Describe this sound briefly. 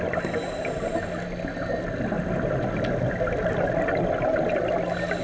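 Scuba diver breathing through a regulator underwater, heard through the camera housing.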